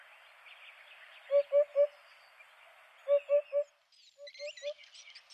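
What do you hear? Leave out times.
Eurasian hoopoe singing its low, soft 'oop-oop-oop'.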